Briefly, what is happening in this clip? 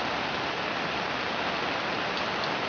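Fairly heavy rain falling steadily, an even, unbroken wash of rain noise.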